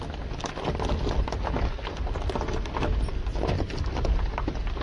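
Wind rumbling on the microphone of a handheld camera, with irregular footsteps on a dirt track.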